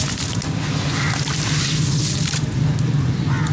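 Hands squeezing and crumbling soaked sand-cement clumps in a basin of muddy water, giving soft squishes, small crackles and drips and splashes into the water. The mix is too wet to crunch. A steady low hum runs underneath.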